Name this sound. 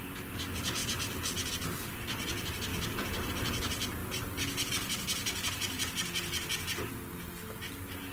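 brush pen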